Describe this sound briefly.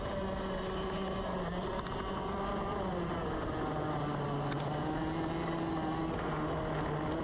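125cc two-stroke TaG kart engine at racing speed, heard from on board.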